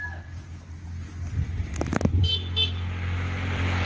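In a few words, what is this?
rooster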